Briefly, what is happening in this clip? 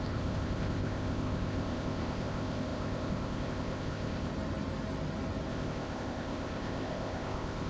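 Steady hum of running industrial machinery.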